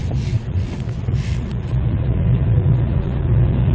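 Steady low rumble of engine and road noise heard from inside the cabin of a Hyundai Avante MD (Elantra) sedan on the move, getting slightly louder about halfway through.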